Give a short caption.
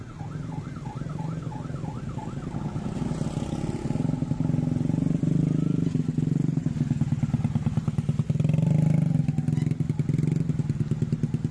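A motor vehicle engine running close by.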